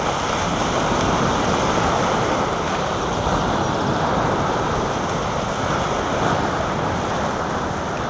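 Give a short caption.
Small sea waves breaking and washing on a pebble beach, a continuous surf that rises and falls, with wind on the microphone.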